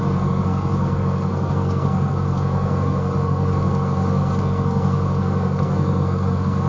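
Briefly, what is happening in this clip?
Tractor engine running steadily on the road, heard from inside its cab.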